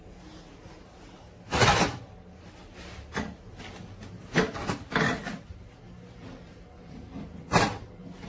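A small hard plastic toy cup knocking and clattering against a toy kitchen and shelf: a handful of separate knocks, the loudest about one and a half seconds in and another sharp one near the end.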